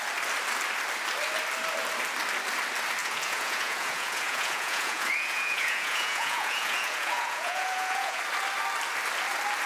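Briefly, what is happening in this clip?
A large theatre audience applauding steadily, with scattered cheers and calls rising over the clapping.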